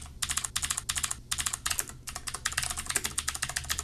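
Typing on a computer keyboard: a quick run of keystrokes with a short break about one and a half seconds in.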